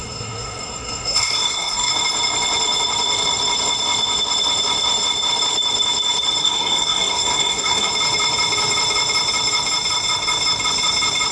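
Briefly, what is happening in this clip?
Metal lathe turning a bearing cup, with its cutting tool ringing against the spinning metal in a steady, high-pitched, many-toned squeal.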